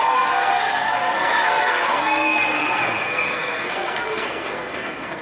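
Audience applauding and cheering, with many voices calling out over the clapping; the applause dies away toward the end.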